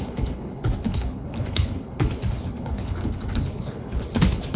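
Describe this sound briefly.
Fingertips tapping on a smartphone's touchscreen, picked up close by the phone's own microphone.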